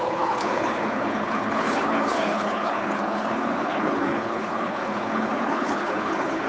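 Crowd chatter: many overlapping, indistinct voices carrying on steadily in a large hall.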